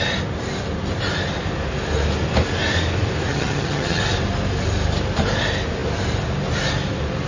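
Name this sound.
breathing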